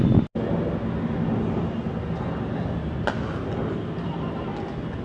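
Open-air ground ambience with faint distant voices, and a single sharp crack of a cricket bat striking the ball about three seconds in.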